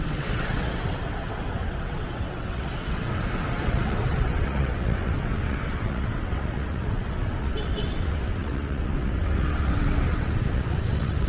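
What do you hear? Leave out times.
City street traffic: the engines and tyres of passing cars and motorbikes make a steady low rumble, with a few vehicles swelling past.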